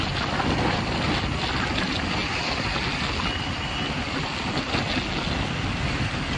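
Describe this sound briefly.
Wind and road noise while riding along a highway in a moving vehicle.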